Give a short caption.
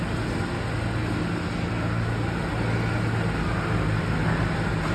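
Steady low hum of engines running, unchanging throughout.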